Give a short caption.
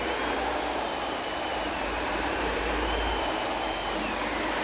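Cirrus canister vacuum cleaner running with its motorized power head on carpet, a steady rushing whine whose pitch rises and falls again and again as the head is pushed back and forth.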